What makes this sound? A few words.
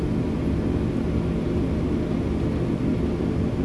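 mechanical hum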